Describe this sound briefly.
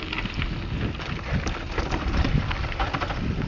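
Mountain-bike tyres rolling and scrubbing over a rough dirt trail with roots and rocks, the bike rattling over the bumps, under heavy wind rumble on the bike-mounted microphone.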